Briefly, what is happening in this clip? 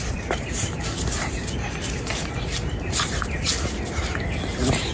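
Two five-week-old Australian Shepherd puppies play-wrestling on wet concrete. A few faint, short squeaks are heard over a steady low background rumble.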